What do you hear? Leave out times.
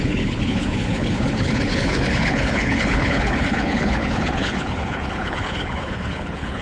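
A rake of maroon railtour coaches rolling past, wheels rumbling on the rails.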